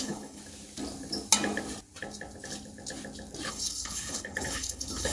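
Grated coconut poured into a metal kadhai, then stirred with a slotted metal spoon that scrapes and clinks against the pan, with one sharp knock about one and a half seconds in.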